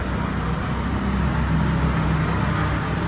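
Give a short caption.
Steady low rumble of a running motor vehicle engine.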